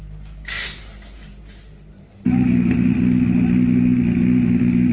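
A faint hum with a brief hiss about a second in, then a loud, steady engine drone at an unchanging speed that starts abruptly about two and a half seconds in.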